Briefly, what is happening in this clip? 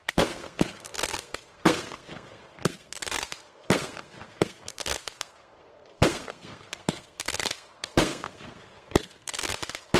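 A 200-gram, 16-shot consumer firework cake firing throughout.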